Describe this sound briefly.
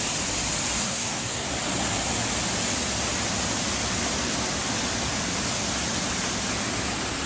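Waterfall.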